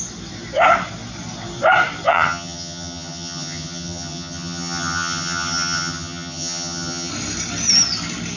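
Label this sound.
dog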